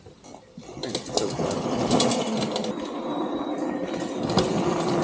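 Electric dirt bike with a 72 V, 8000 W hub motor run as a mid drive, whirring through its chain drive while its tyres crackle over the dirt trail. It comes up out of near quiet about a second in and grows steadily louder.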